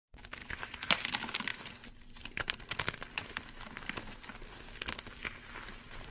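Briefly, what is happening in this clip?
Hands crushing and crumbling blocks of dyed gym chalk into powder: dense crunching and crackling full of small sharp snaps.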